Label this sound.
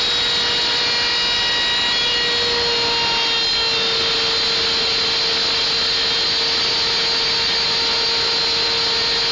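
router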